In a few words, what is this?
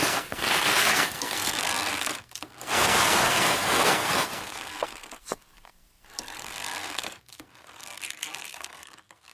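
paper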